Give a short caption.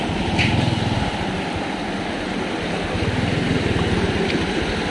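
Cars driving slowly through floodwater, their engines running under a continuous wash of water churned up around the wheels.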